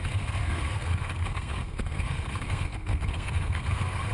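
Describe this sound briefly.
Rigid inflatable boat running at speed over choppy sea: a steady low engine rumble mixed with rushing water and wind, muffled through a waterproof camera housing.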